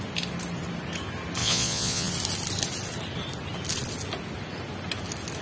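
Soldering iron melting solder onto a circuit-board joint, with the flux sizzling as a faint hiss for about a second and a half starting about one and a half seconds in, plus a few light taps.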